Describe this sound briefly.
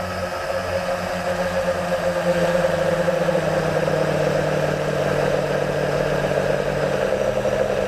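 Blade 350 QX2 quadcopter's four brushless motors and propellers whirring in flight, heard from the GoPro it carries.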